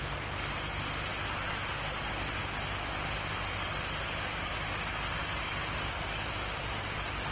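Steady hiss of city traffic on wet roads, with a low hum underneath and no distinct events.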